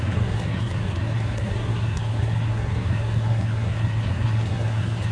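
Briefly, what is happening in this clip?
Steady low engine drone that holds an even level.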